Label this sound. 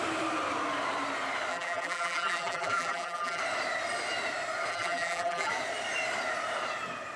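train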